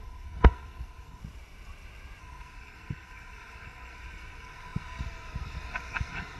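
Distant snowmobile engines running, a faint high drone that grows a little stronger near the end, over wind buffeting the microphone. A single sharp knock comes about half a second in.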